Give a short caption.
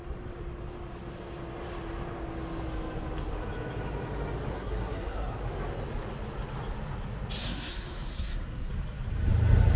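1945 Mack NO 7.5-ton prime mover approaching, its engine growing steadily louder.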